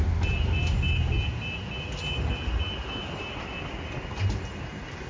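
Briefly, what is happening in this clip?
Tourist road train running, heard from its open carriage.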